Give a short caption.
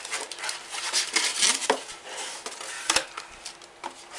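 Cardboard packing layers and plastic wrap rustling and scraping as they are lifted out of a box by hand.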